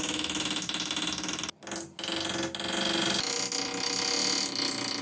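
A hand-held pointed steel tool scraping and scratching into the steel of an axe head clamped in a vise, cutting a decorative pattern over a weld seam: a rapid, rasping run of fine ticks that breaks off briefly about two seconds in.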